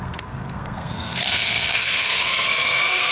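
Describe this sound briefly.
Electric drill spinning a 3M headlight-restoration sanding pad against a plastic headlight lens.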